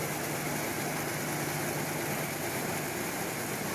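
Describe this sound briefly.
Couscous extrusion production line running: a steady, even machine hum and hiss of motors and fans, unchanging in level.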